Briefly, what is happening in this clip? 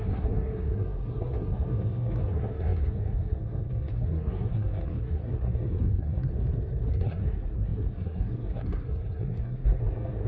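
Steady wind rush on the microphone of a camera on a moving bicycle, with road traffic faintly under it and a few light clicks and knocks from the ride.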